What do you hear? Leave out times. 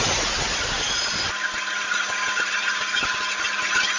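Belt sander grinding the steel of a saw-blade ulu.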